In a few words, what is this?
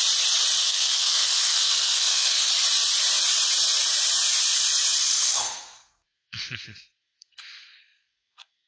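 hiss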